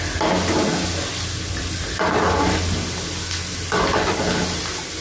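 Gulab jamun dough balls deep-frying in oil in a steel kadai, sizzling steadily. A spoon stirs through the oil three times, each stroke a sudden scrape that fades back into the sizzle.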